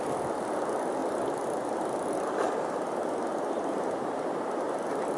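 Shallow river current flowing over stones: a steady, faint rush of water.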